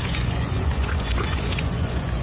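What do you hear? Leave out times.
Hands scooping and squeezing wet mud, making scattered soft squelches and smacks, over a steady low rumble and a thin, steady high whine.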